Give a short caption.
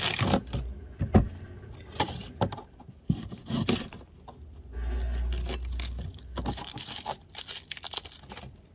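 Knife cutting onions on a plastic tray.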